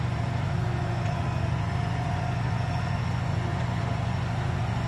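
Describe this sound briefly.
Diesel engine of a Kubota DC70 combine harvester running steadily at idle.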